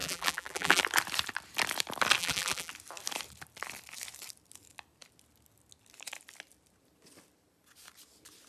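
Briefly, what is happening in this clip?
Foil-lined plastic clay packet crinkling and tearing as it is peeled open and pulled off a block of modelling clay. It comes in three bouts of crackly rustling with quiet pauses between.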